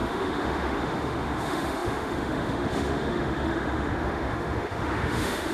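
Distant approaching Class 66 ('shed') diesel freight locomotive, a steady low rumble over the station's background noise, with two brief swells of hiss.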